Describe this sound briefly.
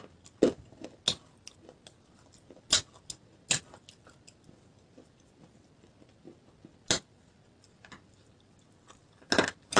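Close-miked crisp crunches as a person bites and chews pieces of a hard, brittle grey slab.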